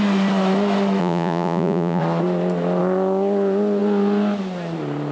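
Rally car engine running hard at high revs, its pitch held nearly steady as the car drives through the stage. A little under four and a half seconds in, the revs and the level drop.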